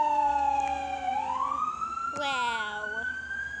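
FDNY battalion chief's vehicle siren in a slow wail: its pitch sags, rises a little over a second in, and holds high. A second, quickly warbling tone cuts in briefly about two and a half seconds in.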